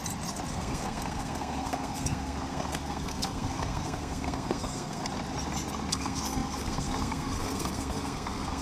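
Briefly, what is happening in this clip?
Small bulldozer pushing stone: its engine runs steadily under a constant clatter of irregular clanks and clicks from the tracks and the rock.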